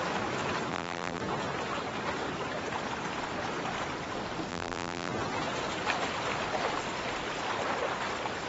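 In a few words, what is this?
ambience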